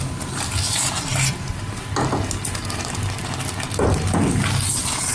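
Silicone spatula stirring thick, simmering firni in a non-stick pan, scraping through the pudding in irregular strokes; the loudest stroke comes about four seconds in.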